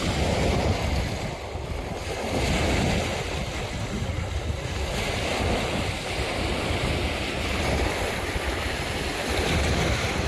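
Lake waves washing onto a rocky shore, swelling and easing a few times, with wind buffeting the microphone.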